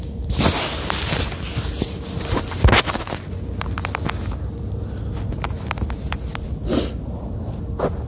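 Handling noise as a camera is set down on the ground close to the microphone: a loud thump about two and a half seconds in, then a run of light clicks and soft knocks, with footsteps nearby.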